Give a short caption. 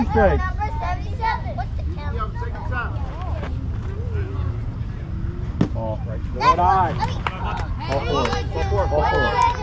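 Indistinct voices of young players and spectators calling and cheering across a baseball field.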